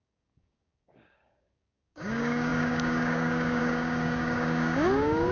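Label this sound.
quadcopter motors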